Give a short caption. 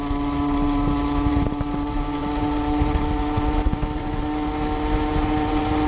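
A 50cc two-stroke motorcycle engine running at steady cruising revs, its pitch slowly rising.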